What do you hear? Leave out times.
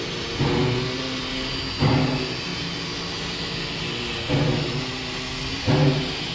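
C17 class steam locomotive standing in steam, heard close up.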